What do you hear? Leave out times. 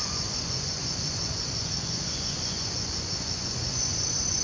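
Steady high-pitched insect chorus of crickets or cicadas.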